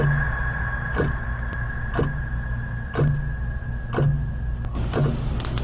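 Clock ticking about once a second, each tick with a soft low thud, over a steady low hum. A steady high two-note tone sounds with it and cuts off about four and a half seconds in.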